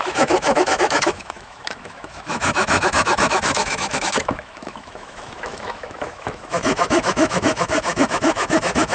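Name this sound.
hand saw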